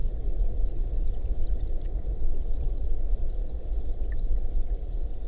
river underwater not so far from a dam